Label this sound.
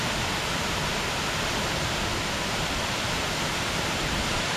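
waterfall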